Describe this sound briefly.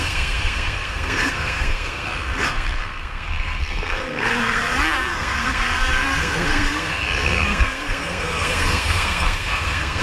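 Yamaha YZ250 two-stroke motocross engine revving up and down repeatedly as the bike is raced over a dirt track, under a constant heavy low rumble.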